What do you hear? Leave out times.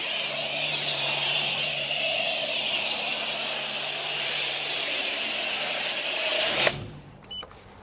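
Self-service car wash pressure wand spraying active foam.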